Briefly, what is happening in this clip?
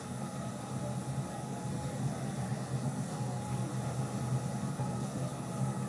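Steady hiss with a low hum.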